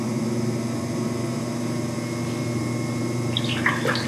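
Electric pottery wheel motor running with a steady hum while the wheel spins. A few short clicks come near the end.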